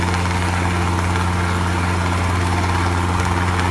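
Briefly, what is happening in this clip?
Small two-bladed piston helicopter hovering low over grass, its engine and rotor making a steady low drone with no change in pitch.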